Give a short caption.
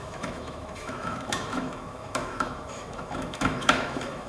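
Plastic PC power-cable plugs being handled and pushed into place at a graphics card: light rustling with a handful of sharp, irregular clicks.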